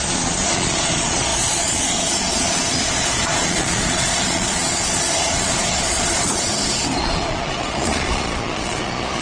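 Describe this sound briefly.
Steady low hum and hiss of an industrial sewing machine's motor left running between seams.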